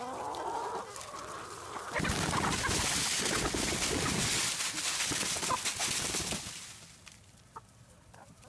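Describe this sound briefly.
A flock of hens clucking and calling, excited at being fed bread.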